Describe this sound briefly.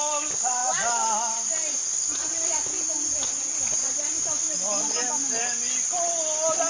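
A steady, high-pitched chorus of crickets.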